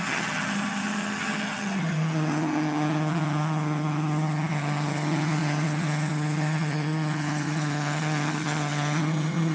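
Dodge Ram dually's Cummins straight-six turbodiesel at full throttle pulling a weight-transfer sled, a loud steady drone. Its pitch drops about two seconds in, holds low and steady, then climbs again near the end.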